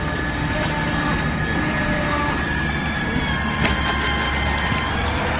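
Steady high whine of a radio-controlled scale model workboat's motor running at speed, over a low background rumble, with a single short click about three and a half seconds in.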